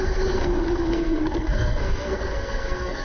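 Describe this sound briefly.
Razor electric dirt bike being ridden.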